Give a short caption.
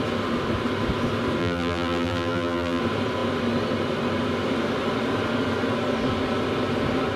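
Hcalory TB2S 8 kW portable diesel air heater running.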